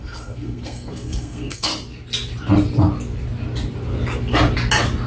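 Metal chopsticks and spoons clinking against bowls and a metal tray table while eating, in scattered irregular clicks.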